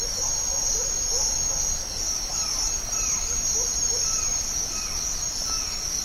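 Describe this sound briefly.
Crickets trilling steadily and high, with a small bird repeating short falling chirps throughout.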